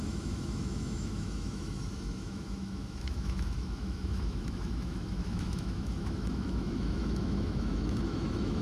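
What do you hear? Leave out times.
Cabin sound of a Boeing 737-700 on its landing rollout: a loud rumble of CFM56 engines and wheels on the runway.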